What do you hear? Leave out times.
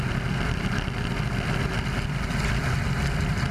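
Wolf Pitts Pro aerobatic biplane's piston engine and propeller running hard in flight, heard from outside the aircraft with steady wind rush.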